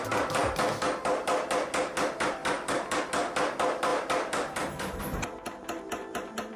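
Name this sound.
power hammer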